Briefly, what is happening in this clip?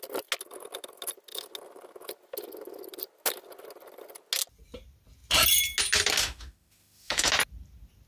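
Hand tools and metal parts of a Vespa Rally 200 two-stroke engine clinking, knocking and scraping as the engine is taken apart: scattered sharp clanks with stretches of scraping and rattling.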